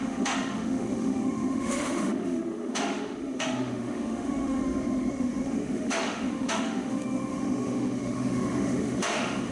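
2017 Corvette C7 Stingray's 6.2-litre LT1 V8 idling steadily through a newly installed AWE aftermarket exhaust. Sharp knocks, mostly in pairs about half a second apart, cut in over it every few seconds.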